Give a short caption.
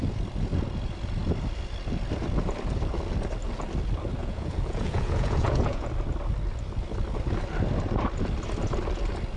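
Wind buffeting the microphone of a camera on a moving electric mountain bike, a heavy continuous rumble, with irregular rattles and knocks from the bike riding over rough ground.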